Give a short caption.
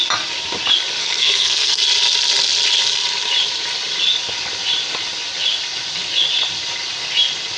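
Chicken pieces sizzling as they fry in melted smen (clarified butter) in a stainless-steel pot.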